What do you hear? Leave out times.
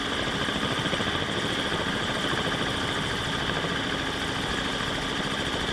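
Steady helicopter engine and rotor noise with a continuous high turbine whine, heard unchanging throughout.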